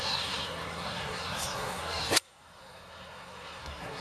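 A golf iron swung through long rough with a short rising swish, striking the ball once about two and a half seconds in. Birds chirp in the background before the strike.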